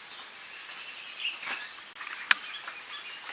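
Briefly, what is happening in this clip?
A mix of wild bird calls and chirps from several birds over a faint steady background hiss.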